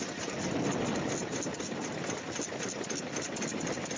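Daikin CD 4-horsepower single-cylinder vintage stationary engine running steadily, with a rapid, even clatter of ticks.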